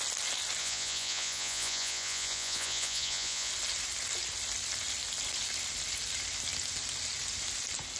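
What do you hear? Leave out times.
Diced garlic, onion and tomato sizzling in hot oil in a non-stick wok as they are sautéed and stirred with a silicone spatula: a steady frying hiss with a few sharp clicks from the stirring.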